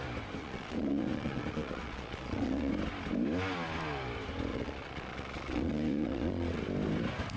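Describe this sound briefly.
Enduro motorcycle engine revving hard in repeated bursts.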